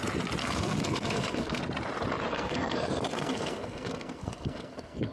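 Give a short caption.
Mountain bikes riding over rough grass: a rushing tyre noise scattered with short clicks and rattles, fading away gradually.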